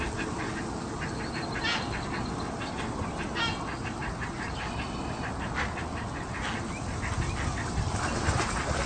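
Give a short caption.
Ducks quacking repeatedly on the water, with a steady low hum underneath.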